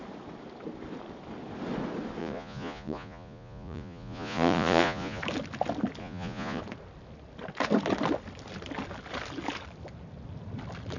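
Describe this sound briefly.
Boiling mud pot.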